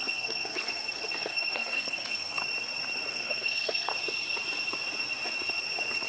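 Steady high-pitched insect drone, a tropical forest chorus of cicadas or crickets, with faint scattered rustles and ticks of dry grass and leaves as baby macaques move and handle stems.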